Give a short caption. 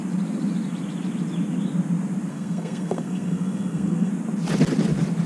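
Steady low background rumble with a few faint bird chirps.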